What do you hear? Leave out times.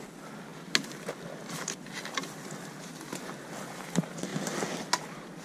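Footsteps pushing through low brush and dead branches: irregular crackles and snaps of twigs with rustling vegetation.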